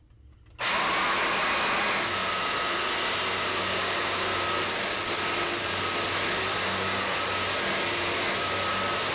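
Eureka Powerline 10-amp upright vacuum cleaner switched on about half a second in, then running loud and steady with a thin high whine over the motor noise while it is pushed across a hard floor.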